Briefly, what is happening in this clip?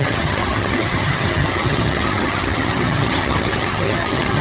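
Shallow river water running over and between rocks: a steady rushing noise.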